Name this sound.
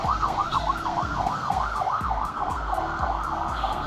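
siren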